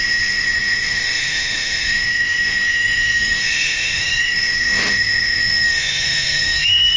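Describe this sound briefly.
Steady insect chorus in tropical forest.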